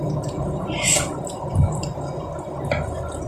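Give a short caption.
Jackfruit stew in coconut milk simmering in a pan, the thick sauce bubbling and plopping softly over a steady low hum.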